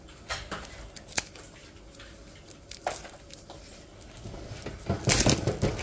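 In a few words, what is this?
plastic wrap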